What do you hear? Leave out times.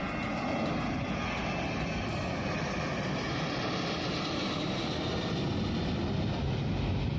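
Jet airliner's engines at close range.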